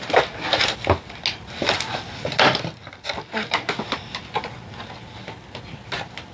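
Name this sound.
toy packaging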